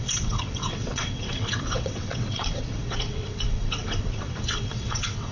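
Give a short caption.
Close-miked chewing of gravy-dipped popcorn chicken: soft, irregular wet clicks and crunches from the mouth.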